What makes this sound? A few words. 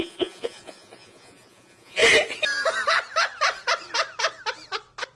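laughter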